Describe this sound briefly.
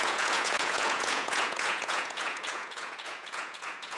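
Audience applause, many people clapping.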